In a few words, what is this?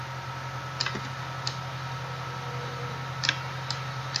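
computer mouse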